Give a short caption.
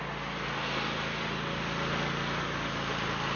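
Commercial lawn mower engine running steadily at a constant speed, its pitch and loudness holding even.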